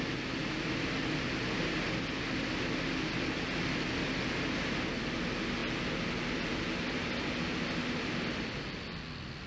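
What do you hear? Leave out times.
Engine of a machine lifting a log cabin, running steadily.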